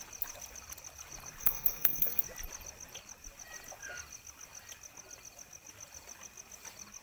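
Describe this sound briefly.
Lake water lapping and trickling, under a steady high-pitched pulsing chirp.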